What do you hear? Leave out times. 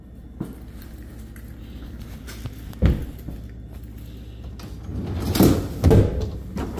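GE dishwasher's wire racks being pushed back in, rattling and clattering on their rollers.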